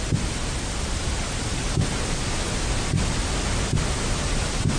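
Distant fireworks: five short, low booms at uneven intervals over a loud, steady hiss of microphone noise.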